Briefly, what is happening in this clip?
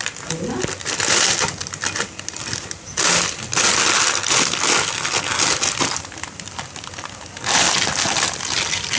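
Clear plastic sheet crinkling and rustling in irregular bursts as a kitten pounces on it and paws at it.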